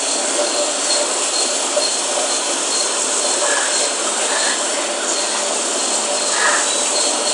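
Steady hiss, with a faint high-pitched insect trill pulsing through it.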